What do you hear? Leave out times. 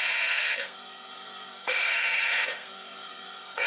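Witschi ALC 2000 watch pressure tester venting its chamber in pulses.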